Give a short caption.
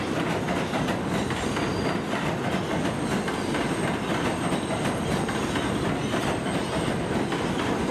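Kawasaki R188 subway trains pulling into an elevated station: a steady rumble of steel wheels on rail.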